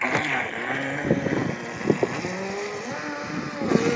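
Radio-controlled Osprey speedboat on a 6S battery taking off at speed: its electric motor starts suddenly just after the start, whining and rising and falling in pitch with the throttle, over the rush of water and spray from the hull.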